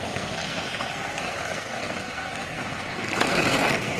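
Battery-powered Trackmaster toy train motors whirring as the trains run along plastic track, a steady mechanical whir. Near the end a louder burst of noise lasts about half a second.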